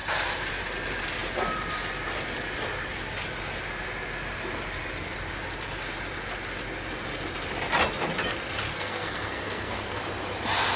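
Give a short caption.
1909-built steam locomotive A 428 running slowly with a steady low rumble.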